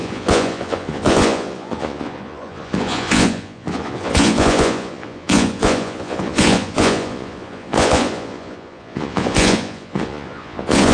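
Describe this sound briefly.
A 214-shot fireworks cake firing in quick succession.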